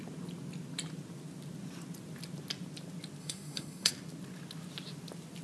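A cat chewing wet cat food: faint, irregular small clicks over a low steady hum.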